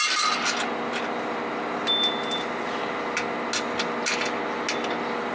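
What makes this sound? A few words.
air tool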